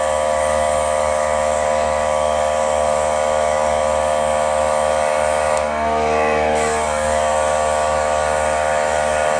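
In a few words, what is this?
air compressor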